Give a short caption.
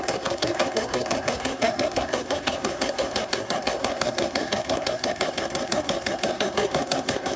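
Computerized embroidery machine stitching rapidly and evenly, with the hoop shifting under the needle as it sews the placement stitch, a single running outline on the stabilizer.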